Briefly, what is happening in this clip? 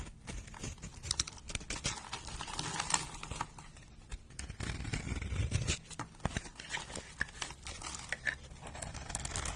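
Fingers squeezing and breaking apart a dry, crumbly white powdery block, making irregular crunching and crackling as it splits and flakes off.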